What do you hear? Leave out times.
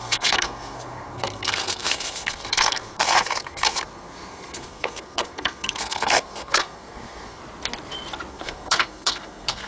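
Hands handling the wooden case of an antique sewing machine and the paper padding under it.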